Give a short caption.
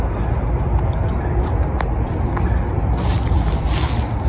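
Outdoor woodland ambience.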